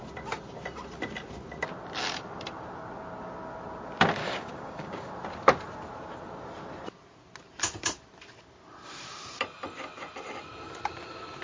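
Scattered clicks and knocks of hands working a propane tank valve and gear. A little past halfway it turns quieter, with two quick sharp clicks and then a short hiss as a gas stove burner is lit.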